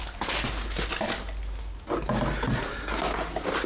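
Packaging handling: bubble wrap crinkling, then a small cardboard box being handled and opened, with light knocks and scrapes.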